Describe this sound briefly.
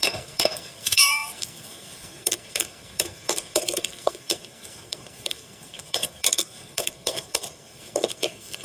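Hammer blows on a steel drift, driving a new bearing into the eye of a power steering cylinder's rod end. Irregular sharp metallic clinks, some with a short ring, with a few brief pauses.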